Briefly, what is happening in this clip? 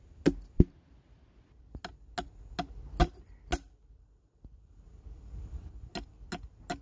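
Hard shells of river crabs clicking and knocking against each other and the vessel as the crabs are handled and cleaned: irregular clusters of sharp clicks.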